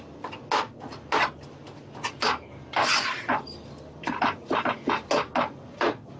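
Irregular sharp clicks and knocks, about a dozen, as if objects are being handled or set down, with a short rustling hiss about two and a half seconds in.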